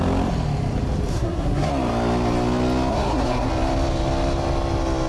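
Motorcycle engine running hard under throttle. Its pitch drops sharply about one and a half seconds in, then holds and climbs slowly.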